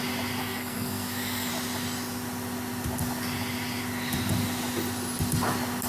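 Steady low hum and hiss of background noise, with a few faint clicks.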